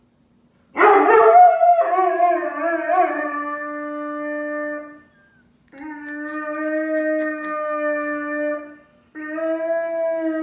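Weimaraner howling in three long cries, the first starting loud and rough about half a second in before settling into a steady held note, the next two steady. The dog is crying at being left behind when its companion is taken out for a walk: separation distress.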